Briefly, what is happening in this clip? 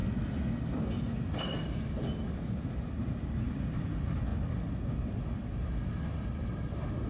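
Freight cars of a long mixed freight train rolling past: a steady rumble of steel wheels on rail.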